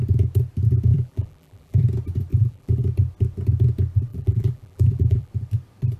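Typing on a computer keyboard: fast runs of keystrokes, pausing briefly about one and a half seconds in and again near five seconds.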